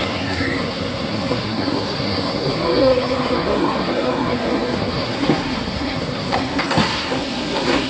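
Automatic tool changer of a VMF 1000 CNC vertical machining centre exchanging tools over a steady machine hum. A falling whine at the start is the spindle winding down. Several sharp clunks and knocks in the second half come from the changer arm grabbing and swapping the tools.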